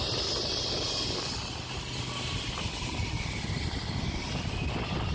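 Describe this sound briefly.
Concrete saw cutting sidewalk concrete, running with a steady high whine, while cars pass on the road with a low rumble that swells now and then.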